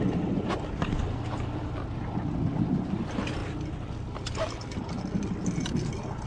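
Suzuki outboard motor running with a steady low hum, under wind noise on the microphone and scattered knocks of gear being handled on the boat.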